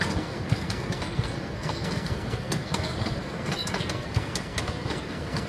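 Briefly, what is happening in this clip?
Puffing Billy narrow-gauge steam locomotive passing.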